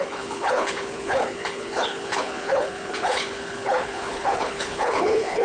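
A dog barking over and over, about twice a second, with a faster cluster of barks near the end, over a faint steady hum.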